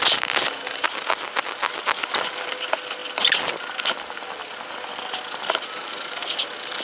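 Soft, irregular scratching and rustling of a fabric marker being drawn over a cotton T-shirt, with scattered small clicks as the hands shift the cloth.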